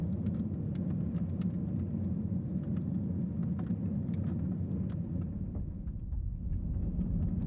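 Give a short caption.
Car driving on a gravel road, heard inside the cabin: a steady low tyre and road rumble with small stones clicking against the underside.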